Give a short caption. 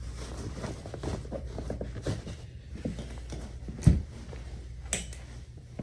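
Rustling and scuffing of denim and boot leather as a cowboy boot is pulled on and the jeans are tugged over it.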